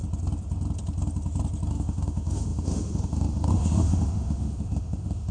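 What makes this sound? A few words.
motorcycle engine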